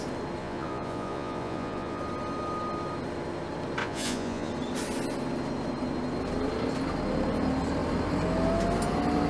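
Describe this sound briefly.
Inside a 1996 NovaBUS RTS bus.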